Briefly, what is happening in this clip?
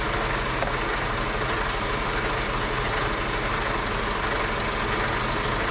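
A truck's diesel engine idling with a steady low hum during refuelling.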